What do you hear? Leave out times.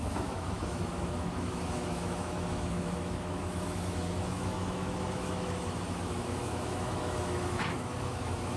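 Hitachi Zaxis 670 excavator's diesel engine and hydraulics running steadily under load while it digs, with several sharp knocks as the bucket works in the pit.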